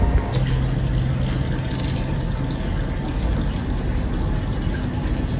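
Water running from a small spout into a garden koi pond, a steady trickle, with a few short high chirps over it.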